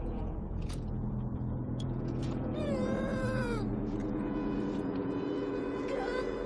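A woman's pained cries and moans, with one wavering cry that falls in pitch about three seconds in, over a low held drone. The cries come as she pulls a metal shard of aircraft wreckage out of her leg.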